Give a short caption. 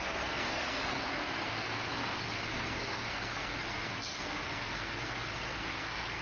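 Steady rain hiss over the low drone of heavy diesel trucks labouring up a hairpin bend.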